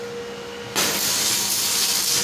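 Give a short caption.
Electric arc welding on a steel flat bar.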